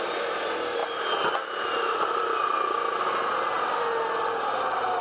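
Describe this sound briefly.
DeWalt D28710 14-inch abrasive chop saw grinding through 1/8-inch-wall 3-inch square steel tubing.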